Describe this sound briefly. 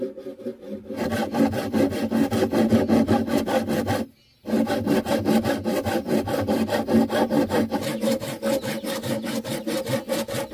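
A machine hums steadily.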